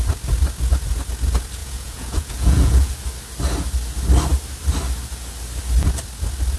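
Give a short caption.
Vintage Pelikan 140 fountain pen's flexible nib scratching across paper as a cursive word is written: faint, irregular strokes over a low steady rumble.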